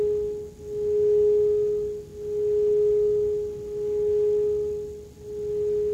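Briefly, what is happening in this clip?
Metal singing bowl sung by rubbing a wooden mallet around its rim: a steady, pure hum with faint higher overtones.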